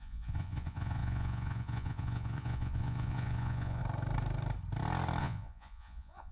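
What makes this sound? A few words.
motorcycle engine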